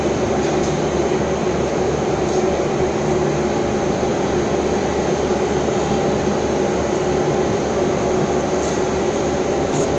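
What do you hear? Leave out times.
Crane's diesel engine running at a steady drone with a constant hum while it carries a wind turbine nacelle on the hook.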